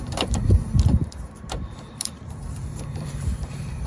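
Tribus 13 mm ratcheting line wrench being handled and set on a brake-line fitting of an ABS module: a few scattered light metal clicks over a low background rumble.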